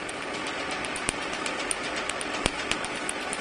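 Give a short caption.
PicoSure picosecond laser firing on a neck tattoo.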